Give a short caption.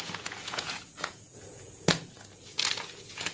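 Homemade gym chalk blocks being crushed and crumbled in bare hands. The blocks give irregular sharp cracks and crunches as they break apart, with a couple of quieter pauses.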